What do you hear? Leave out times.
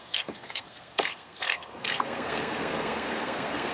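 Farm machinery and metal sounds.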